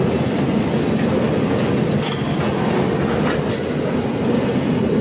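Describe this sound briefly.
Freight train wagons rolling past close by: a steady rumble of steel wheels on rail, with scattered clicks as wheels pass over the track.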